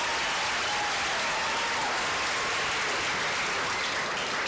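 Audience applauding, a dense steady clatter of many hands, with a few voices calling out over it; it eases slightly near the end.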